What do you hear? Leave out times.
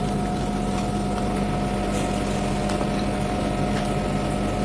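A steady hum with a few fixed tones, with faint soft chewing sounds from someone eating.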